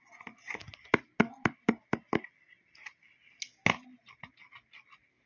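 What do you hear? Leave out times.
Clear plastic tub of 'crystal mud' slime being squeezed and handled: a string of irregular sharp clicks and taps.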